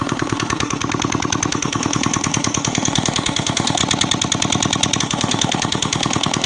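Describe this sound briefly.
25 hp KAM stationary diesel engine running steadily under load, driving a water pump through a flat belt, with a rapid even beat.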